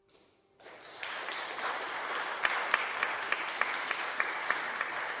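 Audience applauding. The clapping starts about half a second in and quickly builds to steady applause, with individual claps standing out.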